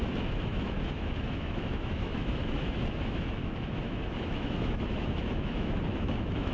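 Steady wind noise buffeting the microphone of a motorcycle riding at about 60 km/h, with the vehicle's running noise underneath.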